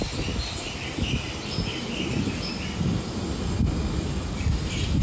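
Birds chirping in short calls over an uneven low rumble, with two short knocks a little before three and a half and four and a half seconds in.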